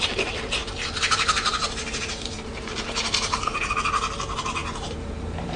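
Toothbrush scrubbing teeth in quick, faint, repeated strokes, stopping near the end.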